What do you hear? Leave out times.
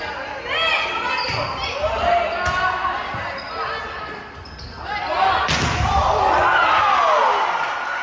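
Volleyball being hit and bouncing on a hardwood gym floor, the thuds echoing in the large hall, among players and spectators calling out and shouting.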